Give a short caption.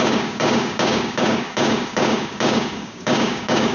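Small hammer tapping a knockdown punch held against a car door's sheet metal during paintless dent repair.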